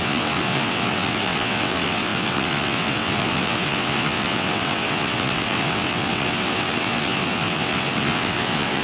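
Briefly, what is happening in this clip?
Fast river water rushing and churning below a weir, a steady, unbroken rush of white water.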